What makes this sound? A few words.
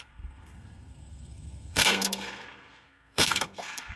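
rifle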